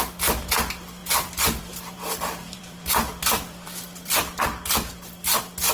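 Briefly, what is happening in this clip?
Kitchen knife slicing green onions on a wooden cutting board.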